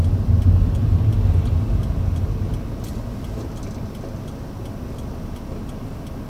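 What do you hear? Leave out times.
Car engine and tyre noise heard from inside the cabin.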